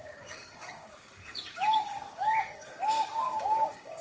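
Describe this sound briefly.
Aviary birds calling.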